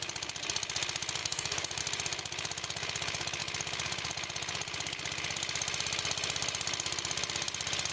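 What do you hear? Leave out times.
Suffolk Iron Foundry 75G14 single-cylinder four-stroke side-valve engine on an early-1960s Suffolk Colt cylinder mower being started from cold.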